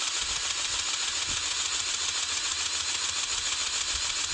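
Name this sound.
grease gun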